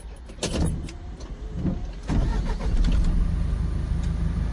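A truck's engine is started a little over two seconds in and settles into a steady idle, heard from inside the cab. A brief knock comes shortly before, under a second in.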